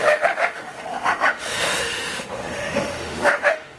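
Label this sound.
wolf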